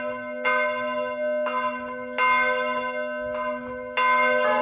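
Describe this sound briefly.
Bronze church bells, cast in 1949 by Petit & Gebr. Edelbrock, swinging and ringing in the tower. After a few faint clicks.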